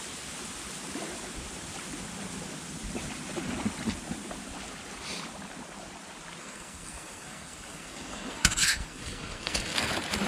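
Steady outdoor wind hiss with soft rustling in dry reeds, and a few sharp clicks about eight and a half seconds in.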